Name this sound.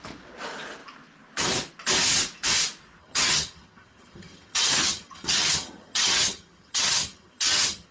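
spray gun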